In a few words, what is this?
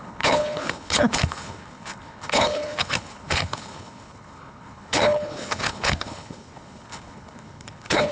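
air rifle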